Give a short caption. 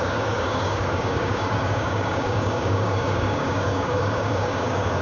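Steady loud turbine noise from a military cargo jet on the ground: a continuous rush with a high, unchanging whine over it.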